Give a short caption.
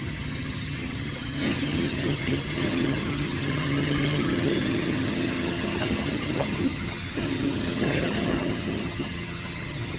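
Sport motorcycle engine heard from the saddle while riding, its pitch rising and falling as the rider rolls on and off the throttle.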